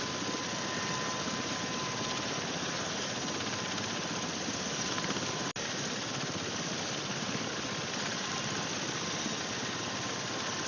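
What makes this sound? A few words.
tiltrotor aircraft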